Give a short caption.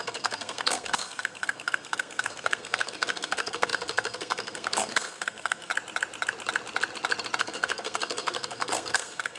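Miniature bar-stock hit-and-miss engine running, its mechanism clicking rapidly and evenly.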